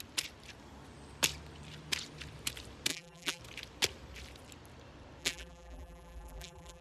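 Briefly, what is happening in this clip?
A Vans sneaker grinding and pressing into squashed orange pulp on a hard floor: sharp wet crackles and clicks at irregular intervals, over a low steady rumble in the background.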